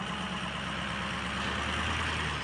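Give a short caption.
A nearby truck engine running loud and steady with a strong hiss.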